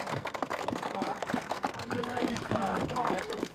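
A crowd applauding: dense, continuous hand-clapping with voices mixed in.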